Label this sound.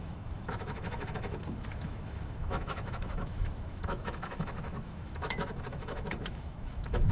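lottery ticket scratching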